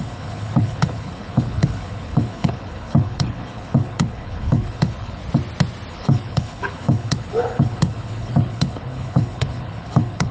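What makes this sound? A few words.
car pedal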